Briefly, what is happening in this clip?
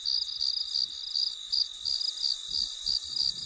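Crickets chirping.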